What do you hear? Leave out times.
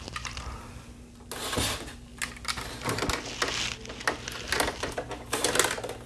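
Hands handling and repositioning plastic Transformers action figures on a hard display floor: irregular light clicks, small plastic knocks and rustles, over a steady low hum.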